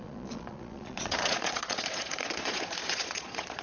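Plastic snack bag of corn and rice puffs crinkling as it is handled, starting about a second in and running for a couple of seconds in irregular crackles.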